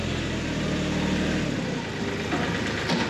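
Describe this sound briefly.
Bobcat CT2040 compact tractor's three-cylinder diesel engine running, its speed stepping up and down as the front loader scoops and dumps dirt. There are a few sharp knocks from the loader and bucket along the way.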